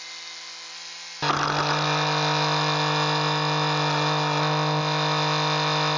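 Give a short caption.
Kubota compact tractor's diesel engine running steadily as the backhoe digs, a continuous hum with a high whine on top.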